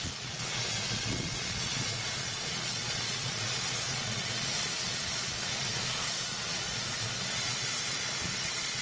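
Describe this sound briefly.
Steam hissing loudly and steadily from CNR 2141, a 1912 Canadian Locomotive Company 2-8-0 Consolidation steam locomotive standing still.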